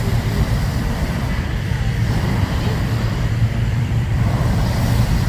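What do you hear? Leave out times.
An engine running steadily with an even low hum.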